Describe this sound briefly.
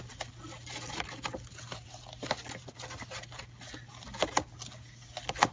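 Irregular sharp crackles and crinkles of cage bedding and objects being pushed about by a pet hedgehog.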